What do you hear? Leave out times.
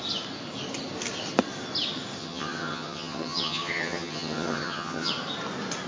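Birds calling.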